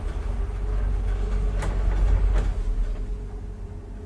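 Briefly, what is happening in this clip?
1995 Deve Schindler hydraulic elevator travelling upward: a steady low hum from the car and drive, with a few light clicks along the way.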